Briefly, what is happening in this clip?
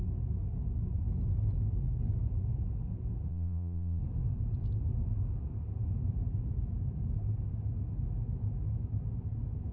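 Car driving at a steady speed: a low, even rumble of engine and tyres on the road.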